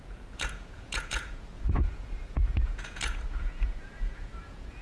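Paintball fire at close quarters: five sharp pops, two of them in quick pairs, with three dull, heavier thuds in the middle.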